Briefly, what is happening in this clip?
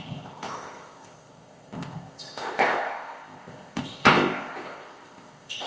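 A squash rally.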